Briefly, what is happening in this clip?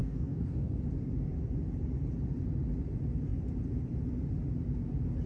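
Steady low rumble of an airliner cabin in descent: engine and airflow noise heard from inside the cabin, even throughout.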